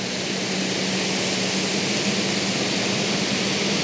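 Rain Bird 5000 rotor sprinkler spraying its water stream: a steady hiss that grows louder over the first second as the head turns its stream to the right, then holds steady. A steady low hum runs underneath.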